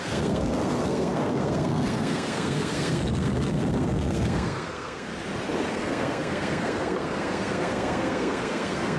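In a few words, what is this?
wind and skateboard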